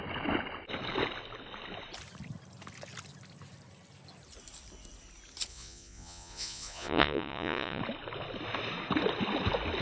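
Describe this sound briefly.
Muddy water sloshing and splashing as a man wades in a shallow channel and wrestles a hooked rohu carp by hand.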